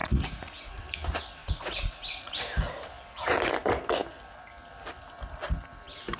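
Close-up wet eating sounds of rice and dal eaten by hand: fingers scraping a brass plate, lip smacks and clicks, and a louder slurp about halfway through as the fingers go into the mouth.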